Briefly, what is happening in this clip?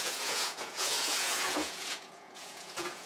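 Packaging being handled in a cardboard box.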